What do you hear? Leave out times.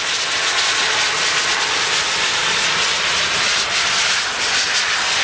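Steam locomotive No. 488, a narrow-gauge K-36 2-8-2, running light.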